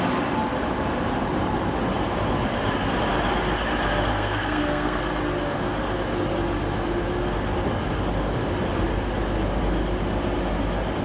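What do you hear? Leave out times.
TransPennine Express passenger train drawing into the platform and slowing to a stop, with a continuous rumble of wheels on rails.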